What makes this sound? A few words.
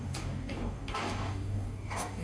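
sewing machine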